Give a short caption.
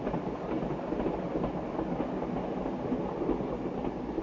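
Passenger train running on the rails, a steady rumble with the rhythmic clatter of wheels over rail joints.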